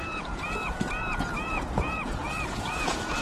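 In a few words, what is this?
bird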